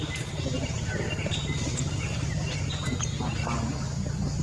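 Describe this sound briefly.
Forest ambience: a steady low hum, with high, steady calls of forest wildlife above it that switch pitch now and then. A few faint clicks.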